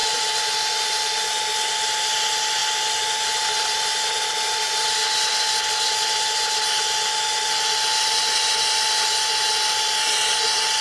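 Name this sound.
butane torch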